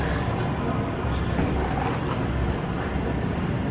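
Steady low rumble of outdoor background noise, with one short click just after the start.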